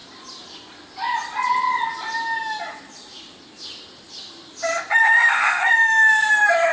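A rooster crows twice: the second crow is louder and longer, and each ends in a falling tail. Small birds chirp faintly throughout.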